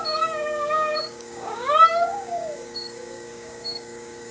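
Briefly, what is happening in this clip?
A dog whining: several drawn-out cries, rising and wavering in pitch, with short gaps between them.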